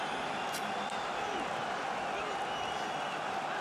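Pitch-side ambience in an empty stadium: a steady hiss of open air with faint, distant voices of players on the field.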